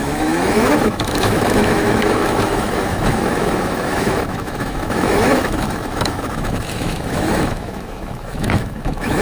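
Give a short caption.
Arrma Mojave 6S RC truck's brushless electric motor whining, its pitch rising and falling over and over as the throttle is worked, with tyre and chassis noise from rough ground.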